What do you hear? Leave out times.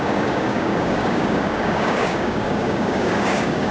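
Steady road noise inside a moving car's cabin: tyres rolling on asphalt with the engine running at cruising speed.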